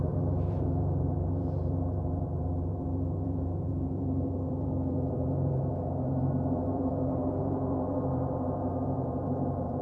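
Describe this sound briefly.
A continuous, sustained wash of large gongs.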